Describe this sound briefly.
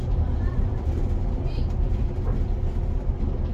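Steady low engine and road rumble inside a city bus cruising along a highway, with faint voices now and then.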